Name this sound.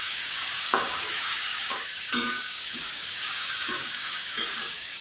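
frying food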